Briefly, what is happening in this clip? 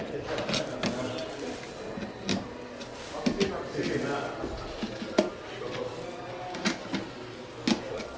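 Light clicks and taps as the plastic tip of a handheld voltage tester pen is touched against screws on electrical meter-board equipment, irregular and many times over, with a low background murmur.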